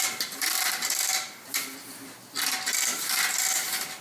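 Metal clicking and rattling of a calf puller being handled, in bursts: one long burst at the start, a short one near two seconds, and another long one in the second half.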